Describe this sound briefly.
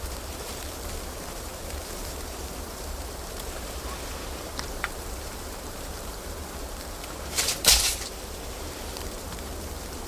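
Steady hiss of heavy wet snow falling on and around a hunting ground blind, with a low wind rumble underneath.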